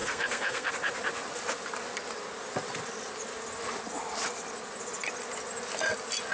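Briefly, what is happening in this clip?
Honeybees buzzing around an opened hive, a steady hum throughout.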